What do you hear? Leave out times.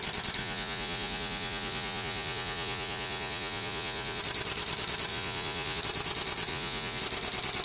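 30-watt fiber laser engraving ceramic tile: a steady buzzing hiss, dense with rapid crackle, as the pulsed beam ablates the tile surface.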